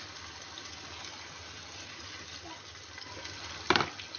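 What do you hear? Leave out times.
Water poured from a bowl into a frying pan of chicken pieces and peppers.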